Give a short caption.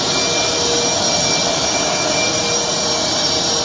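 Upright vacuum cleaner running with a steady rushing whine.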